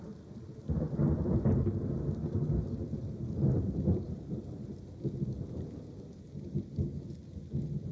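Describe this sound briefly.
Thunder rolling over steady rain.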